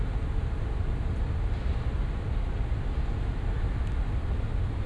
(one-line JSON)
{"title": "Madrid-Barajas Airport, terminal - a loop around the terminal", "date": "2014-12-01 13:05:00", "description": "(binaural) a walk around the terminal. passing by caffees, bar, shops, gates, riding moving pathwalks.", "latitude": "40.49", "longitude": "-3.59", "altitude": "610", "timezone": "Europe/Madrid"}